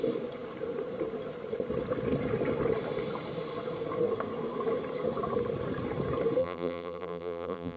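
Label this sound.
scuba bubbles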